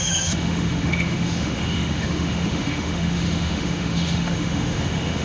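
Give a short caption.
Steady low mechanical hum, like a distant engine, with scattered faint chirps.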